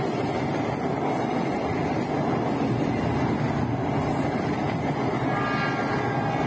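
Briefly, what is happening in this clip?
KA Ambarawa Ekspres passenger train passing.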